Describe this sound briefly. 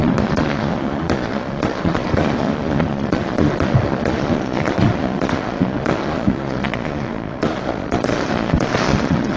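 Aerial fireworks bursting.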